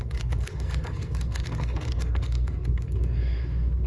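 Pages of a paperback book being flipped through by hand: a rapid, uneven run of light page flicks over a low steady hum.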